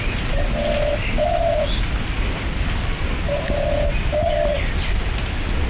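A dove cooing twice, each call a pair of steady, even notes. Under it is the steady hiss of small fish frying in oil in a wok, with a few light clicks of the spatula.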